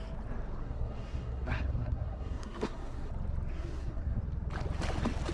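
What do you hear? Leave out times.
Steady low rumble of wind and water against a small boat's hull, with soft short washes of water.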